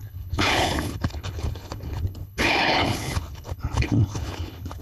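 A small tubing cutter being worked around a half-inch copper pipe: faint clicks and scrapes, with two louder rushing sounds under a second long, about two seconds apart.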